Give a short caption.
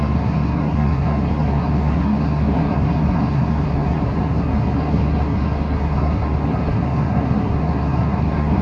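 Pipistrel Virus SW light aircraft's Rotax 912 four-cylinder engine and propeller running steadily in cruise flight, heard from inside the cockpit.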